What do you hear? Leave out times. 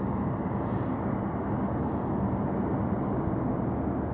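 Hunter UAV's twin propeller engines droning steadily as it comes in to land, a constant low hum under a wash of engine and air noise.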